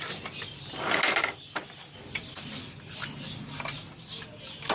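Hands handling the printer's small plastic parts and wiring while fitting a sensor: scattered light clicks and rustles, with one louder plastic clack about a second in.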